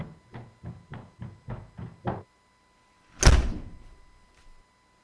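Hurried footsteps running up stairs, about seven heavy steps in quick succession, then a door slamming shut hard about three seconds in.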